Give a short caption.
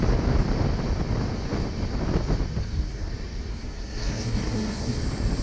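Passenger train running at speed, heard from an open coach doorway: a steady rumble of wheels on the rails with rushing air.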